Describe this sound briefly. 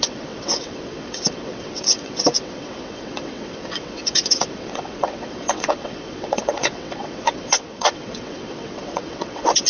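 Scattered sharp clicks and snips of side cutters cutting the wires of the old BMS board off a 36 V lithium-ion battery pack, with small clicks of handling in between.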